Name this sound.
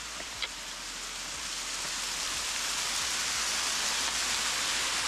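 waterfall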